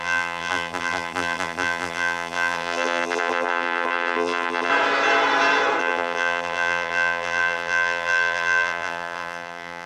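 Grade-crossing warning bell ringing rapidly, about three strikes a second. About three seconds in, the approaching locomotive's Nathan P5 air horn sounds one long blast of about three seconds, louder than the bell.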